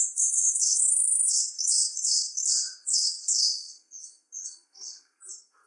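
Jilguero (saffron finch) singing: a loud, fast run of high, repeated notes lasting about three and a half seconds, then softer, spaced chirps.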